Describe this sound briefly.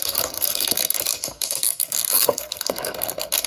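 Plastic packaging crinkling and crackling as it is handled and torn open, with many small clicks, while a Halo Mega Construx minifigure is unwrapped.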